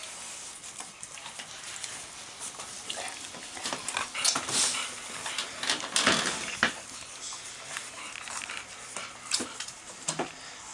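Golden retriever puppies nursing on fleece bedding: soft suckling and rustling with scattered small clicks. The sounds grow louder in the middle, when the mother dog moves in close.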